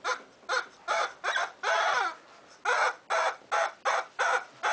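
Two-month-old bull terrier puppy barking in a quick series of high, harsh yaps, about two a second, one drawn out a little longer about two seconds in.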